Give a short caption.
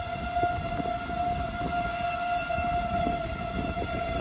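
Outdoor tornado warning siren sounding a steady, unbroken tone, the alert signal for a tornado warning, with low road and vehicle noise underneath.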